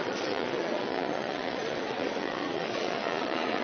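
Steady crowd noise from an audience, with a brief click about a third of a second in.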